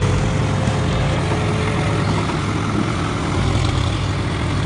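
John Deere 5045 D's three-cylinder diesel engine running steadily under load, pulling a rotavator through flooded paddy mud.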